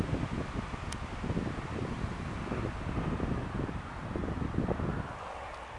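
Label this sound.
wind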